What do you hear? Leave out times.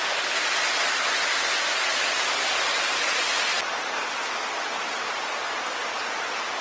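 Rushing floodwater flowing through a concrete tunnel.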